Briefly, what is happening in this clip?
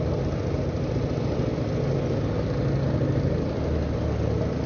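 Champion PC9045F petrol plate compactor running steadily under load, its vibrating plate compacting a bed of crushed-stone screenings.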